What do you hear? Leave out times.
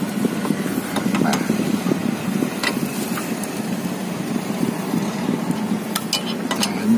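Scattered light metallic clicks and plastic crackles as a motorbike's oil drain bolt is turned with an L-handled 17 mm socket wrench over a plastic catch bottle.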